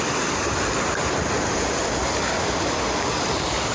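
Steady rush of flowing water: an even, unbroken noise with no distinct events.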